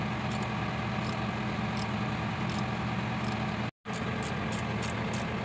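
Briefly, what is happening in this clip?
Steady hum of an idling engine.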